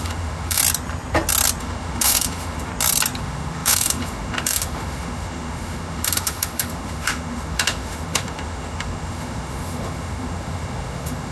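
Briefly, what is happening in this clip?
A 3/8-inch ratchet with a 10 mm socket clicking as it is worked back and forth, tightening the ignition coil hold-down nuts.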